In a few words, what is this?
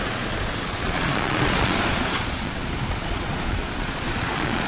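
ocean waves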